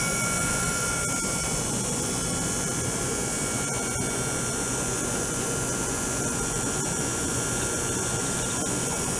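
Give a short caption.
Steady high hiss with a few thin steady whining tones and a low hum from a running small-pump liquid-circulation rig with an ultrasonic probe, as water streams through a glass vessel and spills into a stainless steel tray.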